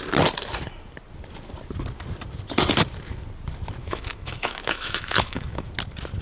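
Split wood kindling handled and laid onto a small wood fire: three sharp wooden knocks or snaps about two and a half seconds apart, with softer rustling and small crackles between them.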